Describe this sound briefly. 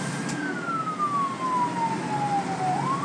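Fire truck's siren wailing, heard from inside the cab.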